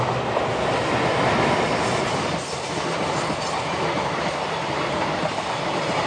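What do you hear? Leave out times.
EH500 electric locomotive and its long train of container wagons running past, the wheels rumbling and clattering over the rails.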